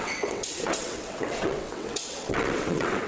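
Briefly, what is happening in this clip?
Fencers' feet thumping and stepping on a wooden floor in a large hall, with rapier blades tapping and clinking together in irregular sharp knocks.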